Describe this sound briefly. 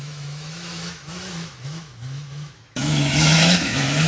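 Nissan Patrol's swapped BMW M57 straight-six turbodiesel revving hard under load, its pitch rising and falling again and again, with the tyres spinning in loose dirt on a steep climb.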